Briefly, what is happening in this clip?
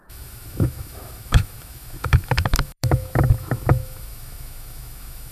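Irregular knocks and clicks in two clusters.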